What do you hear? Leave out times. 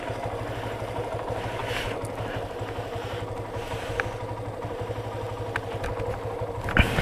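Motorcycle engine idling steadily.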